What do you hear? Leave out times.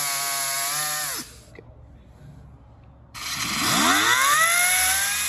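Air cut-off tool's abrasive wheel cutting steel keyway stock to length: a high whine under a hiss of grinding, its pitch dipping as the wheel bites.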